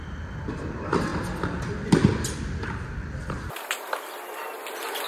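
Tennis balls being struck and bouncing: a handful of sharp pops, the loudest pair a little under halfway through, over low background rumble that cuts out abruptly about two-thirds of the way in.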